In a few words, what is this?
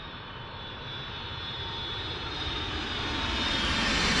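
jet aircraft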